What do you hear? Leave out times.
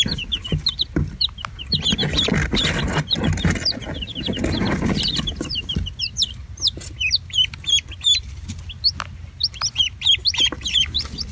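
Baby chicks and ducklings peeping, a steady stream of rapid high cheeps, with bursts of rustling and a few sharp knocks now and then.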